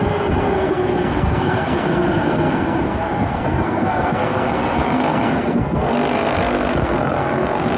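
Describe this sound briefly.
Rinkai Line 70-000 series electric train pulling into a station and braking: wheel and running noise build up as it passes close by, while the traction motors' whine falls steadily in pitch as it slows.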